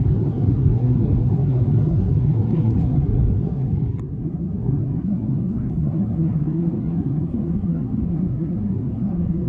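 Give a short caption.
Steady low rumble of a Boeing 777-300ER cabin in cruise, engine and airflow noise heard from an economy window seat.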